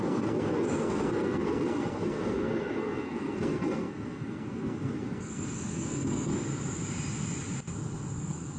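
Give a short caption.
KRL Commuter Line electric multiple-unit train running close past in heavy rain.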